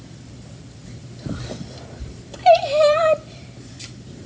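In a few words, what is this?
hand slap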